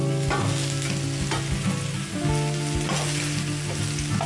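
Marinated chicken pieces sizzling in hot oil in a stainless steel frying pan as they are lifted out with a spatula, with a few clicks of the spatula against the pan.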